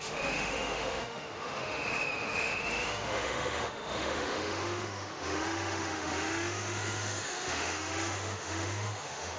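Tatra eight-wheeled trial truck's diesel engine revving under load as it crawls through deep mud. A high whine climbs steadily in pitch through the middle of the run.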